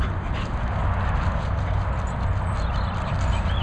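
Two dogs, an English Pointer and a cocker spaniel, playing on grass: scattered light scuffling sounds and a short high whine near the end, over a steady low rumble.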